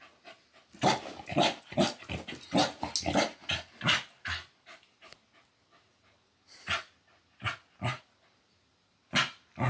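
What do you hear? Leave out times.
Corgi puppy barking excitedly.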